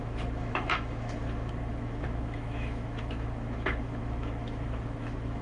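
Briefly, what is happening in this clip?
Chopsticks knocking and clicking against a ceramic bowl a few times while eating.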